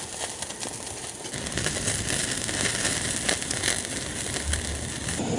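Meat grilling on a mini roaster, sizzling over a steady hiss with a dense, irregular crackle.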